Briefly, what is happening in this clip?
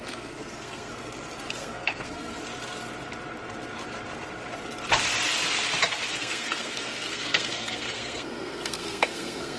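Pan-frying a chive and seafood pancake in a nonstick wok.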